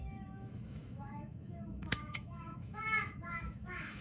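Two quick, sharp scissor snips about two seconds in, cutting the tip of a sewn fleece seam, with a child's faint singing in the background.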